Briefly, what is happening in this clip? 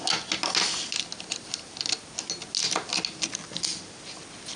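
Small plastic pieces of a LanLan 2x2 puzzle cube clicking and clattering irregularly as they are picked up and pressed into place around the core.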